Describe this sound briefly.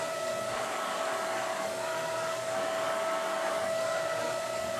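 Haas HS-1RP horizontal machining center cutting, with its spindle and tool running in a spray of coolant.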